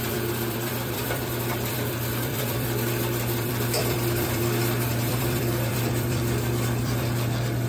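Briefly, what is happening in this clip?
Bandsaw motor running steadily with its blade spinning free and no cut being made.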